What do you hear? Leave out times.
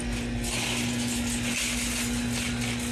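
Metal shopping cart being pulled free of the row and rolled over concrete.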